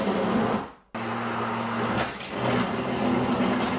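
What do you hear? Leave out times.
Stick blender puréeing macerated plums for jam in a stainless steel bowl: two short pulses.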